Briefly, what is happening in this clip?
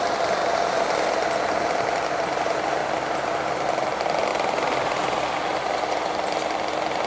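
Steady engine noise of vehicles moving slowly along a road, holding an even level with no sudden events.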